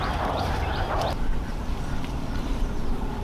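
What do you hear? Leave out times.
Ducks quacking.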